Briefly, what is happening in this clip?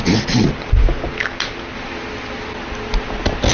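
Address-blocking roller stamp rolled over a parcel's shipping label.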